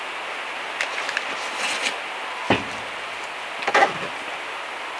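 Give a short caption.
Steady rain on the van's metal roof, with handling sounds of a soft cooler bag over it: rustling and a few short knocks as a wrapped item is taken out and laid on the wooden table.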